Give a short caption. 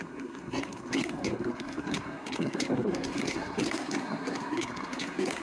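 Electric mobility scooter running along a concrete sidewalk: a steady motor hum with frequent rattles and clunks as it rolls over the slab joints.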